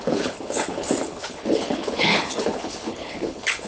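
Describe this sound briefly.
A litter of six-week-old puppies playing and scuffling, making small puppy noises, with many sharp clicks and a patter of claws on a hard tile floor.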